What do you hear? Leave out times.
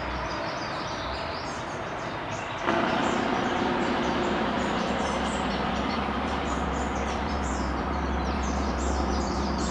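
Small birds chirping and singing in many short, high calls over steady outdoor background noise.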